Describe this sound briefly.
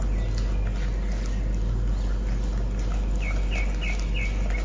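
Wire whisk beating butter and egg yolk in a glass bowl: faint clicks and scrapes against the glass over a steady low hum.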